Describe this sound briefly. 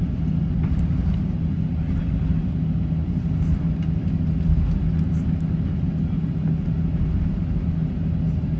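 Cabin noise of an Airbus A350-900 taxiing: a steady low rumble with a constant hum from the Rolls-Royce Trent XWB engines at idle and the cabin air system, with a few faint knocks.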